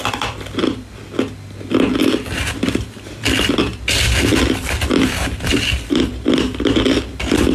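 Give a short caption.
Close-miked bites and chewing of crushed purple ice.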